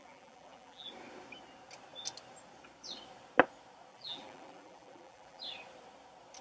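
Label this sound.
bird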